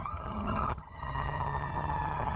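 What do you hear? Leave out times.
Electric drive motor and gears of a Vaterra Glamis Uno RC buggy whining, heard from a camera mounted on the car.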